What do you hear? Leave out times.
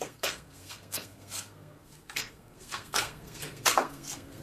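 Tarot cards being shuffled and handled by hand: a string of short card snaps and taps.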